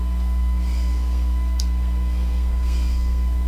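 Steady electrical mains hum with a faint high steady tone above it, and a single sharp click about one and a half seconds in.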